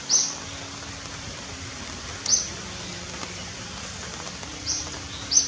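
Short, high-pitched animal chirps, four of them spaced a second or two apart, over a faint steady hum.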